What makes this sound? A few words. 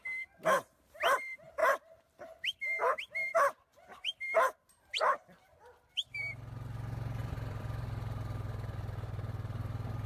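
dog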